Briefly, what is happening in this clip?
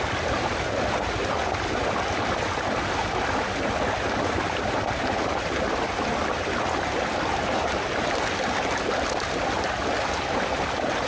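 Water rushing steadily round and down a whirlpool vortex, with scattered small splashes and ticks.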